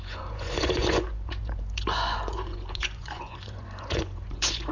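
Close-miked mouth sounds of eating: slurping spicy fish soup off a metal spoon and chewing, in several short wet bursts.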